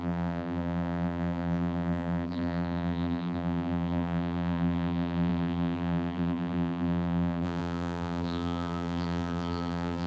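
Steady low mechanical hum of industrial machinery, with short chirping bird calls over it from about two-thirds of the way in.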